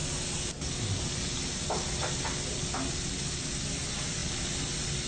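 Steak sizzling on a hot teppanyaki griddle, a steady hiss, with a few brief clinks about one and a half to two and a half seconds in.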